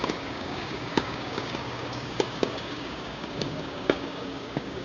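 Tennis ball knocks on an outdoor clay court: a few short, sharp knocks at irregular intervals, the strongest about a second in, near the middle and a little before the end, over a faint steady hiss.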